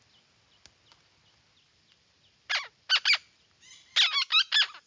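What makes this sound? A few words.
parrot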